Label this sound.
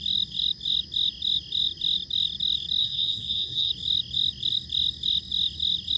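cricket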